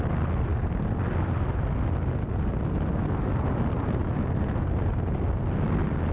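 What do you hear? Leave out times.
A light high-wing aircraft's engine at full power on the takeoff roll and liftoff, under heavy wind buffeting on the tail-mounted camera's microphone.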